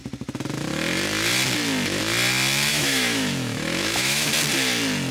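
Triumph Speed 400's single-cylinder engine, exhausting through a full-system bend-pipe header and the stock silencer, idles and is then revved up twice with the throttle, rising and falling each time before easing back to idle.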